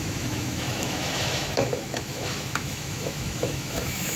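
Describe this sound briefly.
Small metallic clicks and taps of a screwdriver on a scooter battery's terminal screws.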